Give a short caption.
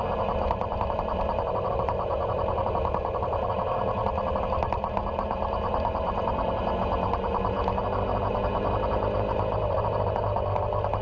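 Motorcycle engine running at a steady cruise, with road and wind noise, echoing off the tunnel walls.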